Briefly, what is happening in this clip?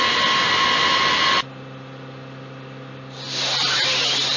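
Boeing B-52 jet engines starting: a steady low hum.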